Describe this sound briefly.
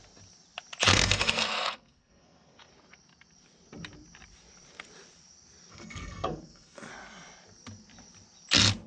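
Milwaukee Fuel cordless impact wrench hammering bolts loose on a tractor's rear axle housing in short bursts.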